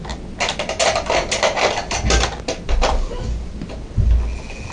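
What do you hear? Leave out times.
Plastic toy cars and toy parts clicking and clattering as a small child handles them, an irregular series of light clicks, with the child's short murmurs in between.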